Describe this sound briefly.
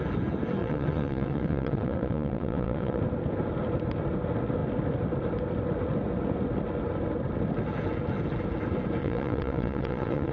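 Steady wind rush over a bike-mounted camera's microphone, mixed with tyre and road noise, from a road bike riding at about 37 km/h on asphalt.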